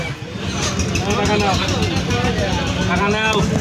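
People talking, over a steady low pulsing rumble of an idling engine.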